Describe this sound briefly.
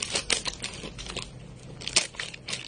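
Plastic courier mailer bag crinkling and crackling in irregular bursts as it is handled and torn open.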